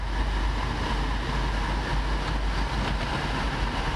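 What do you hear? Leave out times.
Steady cabin noise inside a Subaru Ascent with its systems running, a low rumble with a faint steady hum.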